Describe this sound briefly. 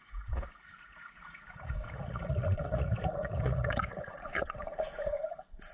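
Water churning and bubbling as heard underwater while a snorkeler swims close past.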